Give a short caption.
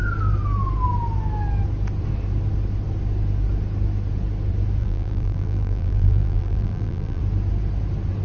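Police car siren wailing.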